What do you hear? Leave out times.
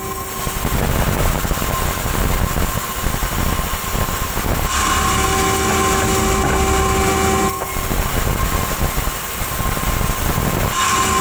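Sawmill band saw running with a steady whine that breaks into the noise of the blade cutting wood each time a small log is pushed through.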